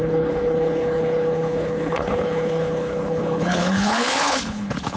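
Lamborghini Huracán's V10 running steadily at low revs, then blipped hard about three seconds in, its pitch rising and falling back within a second. Exhaust crackles and pops follow the rev.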